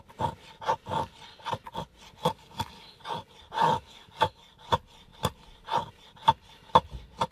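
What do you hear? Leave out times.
Short-sword blade shaving curls off a fatwood stick.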